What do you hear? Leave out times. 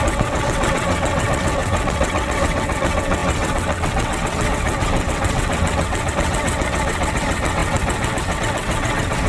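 Wooden fishing boat's inboard engine running steadily with a fast, even knocking beat.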